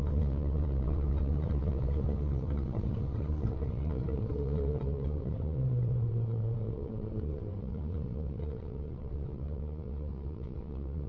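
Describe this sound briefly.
Bus engine and road rumble inside the cabin, the engine note rising and falling as the bus speeds up and slows down.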